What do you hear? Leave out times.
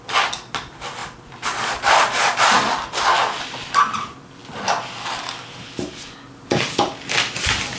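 A plastic toy train engine pushed and rubbed back and forth over a paint-covered paper canvas on a table, in repeated bursts of scraping and rubbing, with an occasional knock of the toy against the tabletop.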